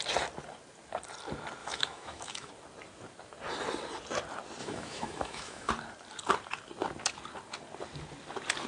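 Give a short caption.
Close-up eating sounds: chewing and mouth smacks, with fingers mixing rice and curry on steel plates, as a steady run of small irregular clicks.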